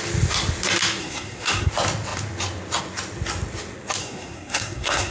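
A spoon stirring and pressing a crumbly rava laddu mix of roasted semolina and sugar in a stainless steel plate, working warm milk in. Irregular sharp clicks and scrapes of the spoon against the steel, several a second.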